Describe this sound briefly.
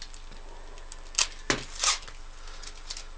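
A trading-card pack wrapper crinkling and rustling in gloved hands, with a few short bursts of crackle.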